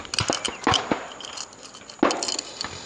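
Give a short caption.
Shotgun shots.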